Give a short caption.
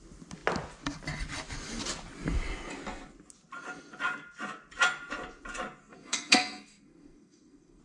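Metal clinking, clicking and scraping as a small wagon's steel steering tie rod and its fittings are turned and adjusted by hand to set the wheel alignment.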